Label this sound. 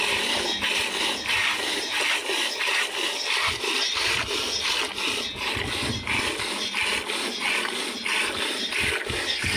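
milking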